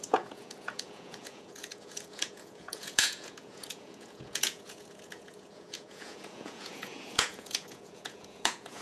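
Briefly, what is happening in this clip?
Flat screwdriver prying a glued-in BMS circuit board off a lithium battery pack: irregular sharp clicks and cracks as the glue lets go.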